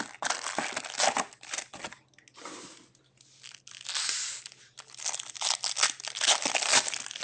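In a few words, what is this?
card pack wrapper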